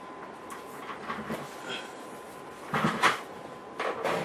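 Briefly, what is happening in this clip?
Someone rummaging through makeup brushes and containers: irregular clicks, clatters and rustles of small objects being picked up, shifted and set down, over a faint steady high whine.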